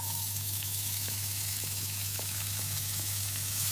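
Chopped onions tipped into hot oil with cumin seeds in a non-stick pan, sizzling steadily from the moment they land, with small scattered clicks and scrapes of a silicone spatula stirring them. A steady low hum runs underneath.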